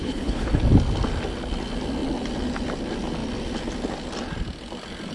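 Mountain bike rolling over a trail, a continuous low rumble of tyres and rattling bike, with a heavy bump about half a second in.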